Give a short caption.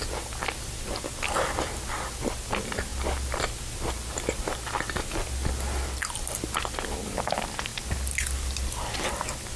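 Close-miked chewing and biting of cookie pie.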